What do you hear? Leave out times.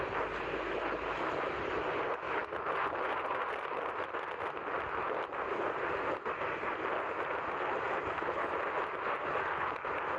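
Steady, even rush of sea surf, with no single wave breaks standing out.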